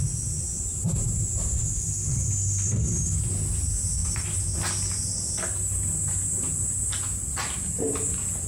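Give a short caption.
Insects buzzing in a steady high drone over a low background rumble, with a few dull thumps.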